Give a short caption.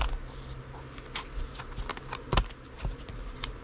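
Trading-card packaging being opened and handled: irregular scrapes, rustles and sharp clicks of cardboard and wrapper, with a few louder knocks, over a steady low hum.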